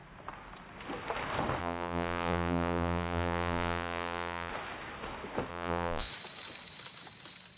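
A large beech tree giving way and crashing down as a tractor winch pulls it over: a long rush of cracking, splintering wood and breaking branches that builds from about half a second in, is loudest about two and a half seconds in, and dies away over the last few seconds. The trunk snaps in the middle.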